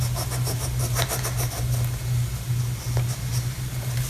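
Wax crayon scribbling on a paper worksheet in quick, repeated back-and-forth strokes, quiet and scratchy, over a steady low hum.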